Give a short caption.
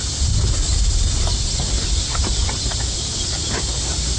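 Nylon stuff sack and canvas haversack being handled and packed.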